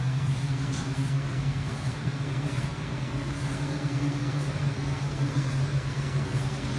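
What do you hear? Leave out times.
HO scale Pennsylvania Railroad passenger train model running along the layout track: a steady hum and rumble from its motor and wheels.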